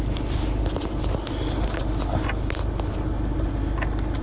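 Hand wire strippers clicking and snapping as the insulation is stripped off the end of a small-gauge wire, with one sharper click about two and a half seconds in, over a steady low hum.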